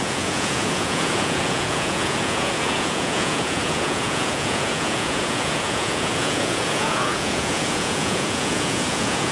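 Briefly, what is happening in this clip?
River whitewater pouring down a rocky cascade: a loud, steady rush.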